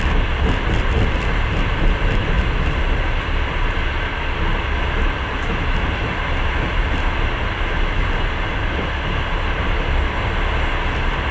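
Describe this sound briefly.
Moving passenger train heard from inside the carriage: a steady rumble and rush of wheels on rails.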